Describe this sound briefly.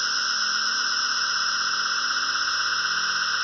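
GarageBand 'Storm' ambient keyboard patch from the Thunderous Ambience pack.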